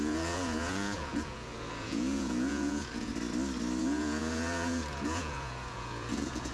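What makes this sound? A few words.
dirt bike engine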